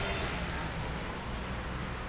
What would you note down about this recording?
Feeding the pigeons with the city traffic sounds in the background.